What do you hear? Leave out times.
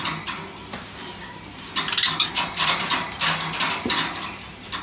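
Pet budgerigars chattering faintly.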